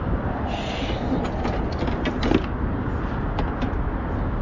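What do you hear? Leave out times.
Steady low rumble.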